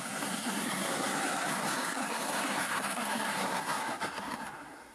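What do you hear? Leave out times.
Twin propeller motors of an RC model DHC-6 Twin Otter throttling up for a takeoff roll.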